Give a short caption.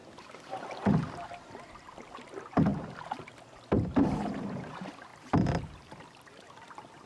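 Canoe paddle strokes.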